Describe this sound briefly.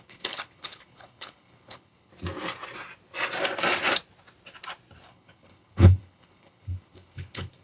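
Steel saw chain (3/8-inch pitch) being handled and fitted around a chainsaw guide bar on a wooden table: loose links clicking and rattling and dragging against the bar and tabletop.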